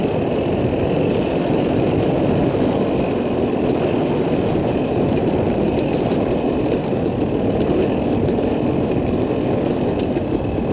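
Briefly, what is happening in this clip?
Dirt bike engine running steadily while under way, with a few sharp knocks.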